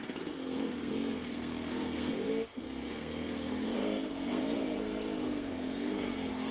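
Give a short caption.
Enduro dirt bike engine revving in short throttle bursts with brief drops off the gas.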